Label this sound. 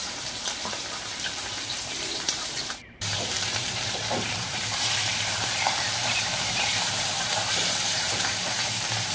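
frying fish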